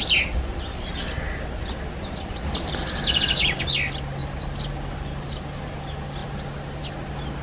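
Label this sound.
bird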